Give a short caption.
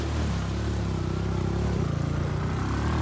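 Honda 250 off-road engine revving up and down as it is ridden through mud, its pitch rising and falling over and over with the throttle.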